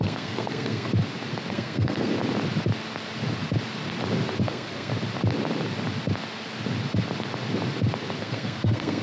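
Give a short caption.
Heartbeat.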